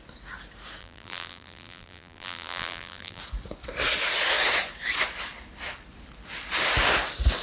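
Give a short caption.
Rustling handling noise from a smartphone being moved about.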